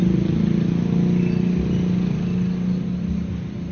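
Large DNC Professional line-array PA and subwoofers playing loud, bass-heavy sound during a sound check, with a steady low hum of tones over pulsing bass. It eases off slightly near the end.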